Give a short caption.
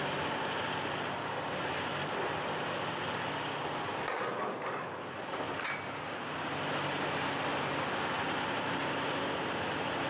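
Heavy demolition excavators running steadily, diesel engine and hydraulics, while a sorting grapple handles a rusty steel tank: a few metal knocks and clanks over the machine noise.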